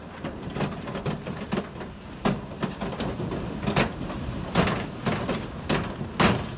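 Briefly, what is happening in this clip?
Heavy earth-moving machinery at work.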